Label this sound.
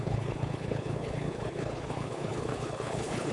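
motorcycle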